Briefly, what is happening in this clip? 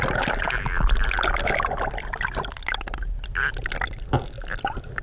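Water gurgling and rushing around a camera pushed under the surface.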